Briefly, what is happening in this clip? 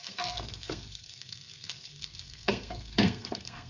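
Fried rice sizzling steadily in a nonstick frying pan as a wooden spoon stirs and turns it. A few louder scrapes and knocks of the spoon against the pan come through.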